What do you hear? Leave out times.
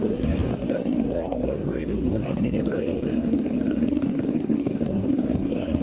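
2012 KTM 250 XCW's 250 cc two-stroke single running under load as the bike is ridden over grass.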